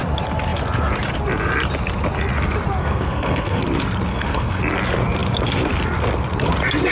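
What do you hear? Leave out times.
A Belgian Malinois and a French bulldog playing: scattered short dog sounds over a steady low rumble.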